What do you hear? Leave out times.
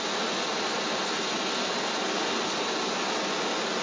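Handkerchief tissue paper machine line running: a loud, steady mechanical clatter of its rollers and folding units.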